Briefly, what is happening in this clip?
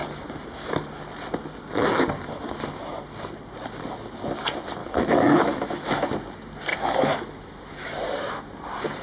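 An Olympus camera backpack being handled and opened: fabric rustling and scraping in irregular strokes, with zippers being worked.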